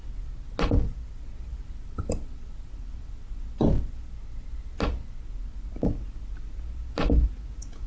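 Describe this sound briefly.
Computer mouse clicking.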